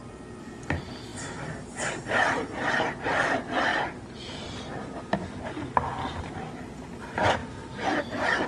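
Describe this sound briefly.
Hands scooping Orbeez water beads out of a bowl of water into a small clear container.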